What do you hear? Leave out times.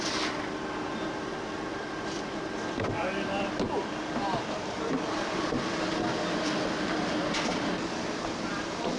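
Dockside and shipboard ambience: a steady machinery hum with scattered knocks.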